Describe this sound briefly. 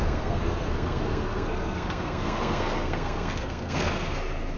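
Car engine running with a steady low rumble as the old sedan rolls onto the rail tracks.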